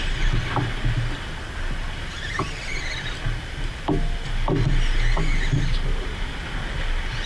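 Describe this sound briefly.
Water sloshing against a fishing kayak's hull, with several short, sharp clicks and knocks from the rod, reel and gear while a fish is played on a bent rod, over a steady low rumble.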